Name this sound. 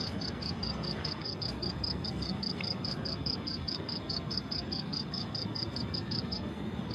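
insect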